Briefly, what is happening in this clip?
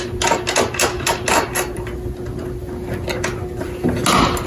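Ratchet wrench clicking in quick runs as bolts are threaded in loosely, thinning to scattered clicks later.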